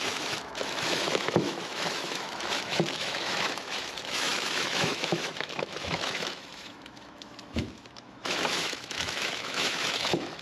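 Plastic food packaging and flower sleeves crinkling and rustling as gloved hands rummage through a wheelie bin, with scattered light clicks and knocks. It goes quieter for a couple of seconds a little past halfway, then picks up again.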